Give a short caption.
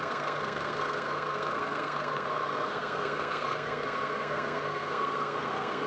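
Metal lathe running at a steady speed with a constant high whine, spinning a steam locomotive throttle valve while the tool is brought in to touch off on the valve face.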